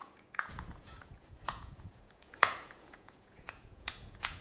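Screwdriver turning the cover screw of a plastic 13 amp three-pin plug: a string of small irregular clicks and ticks, with one sharper click about two and a half seconds in.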